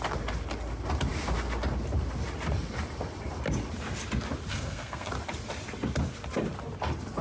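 Scattered knocks and taps of hands and tools working samsa dough on a wooden table, over a low steady hum. One sharp knock stands out about halfway through, with a few more toward the end.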